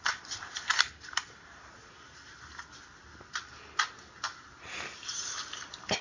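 A series of irregular sharp clicks and light knocks, about ten of them spread over several seconds.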